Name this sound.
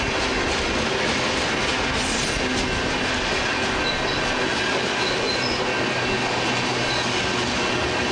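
freight train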